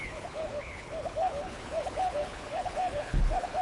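A bird calling in short, low hooting coos repeated about twice a second, with a couple of faint higher chirps in the first second. Two dull low thumps near the end.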